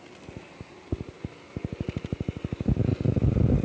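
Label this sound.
model train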